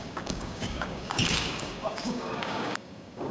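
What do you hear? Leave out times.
A table tennis ball clicking sharply off bats and the table in rallies.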